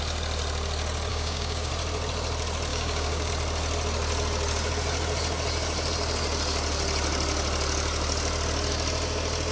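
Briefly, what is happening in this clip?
Fiat 480 tractor's three-cylinder diesel engine running steadily under load while pulling a tine cultivator through soil.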